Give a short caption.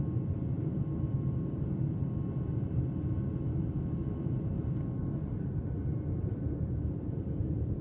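Steady drone inside a jet airliner's cabin during the climb after takeoff: engine noise and rushing air, with faint steady whining tones above it.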